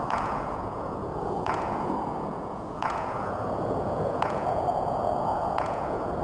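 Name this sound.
ceiling fan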